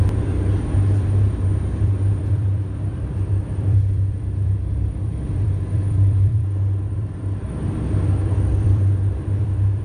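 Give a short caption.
Engines of a high-speed catamaran ferry running at speed: a steady low drone.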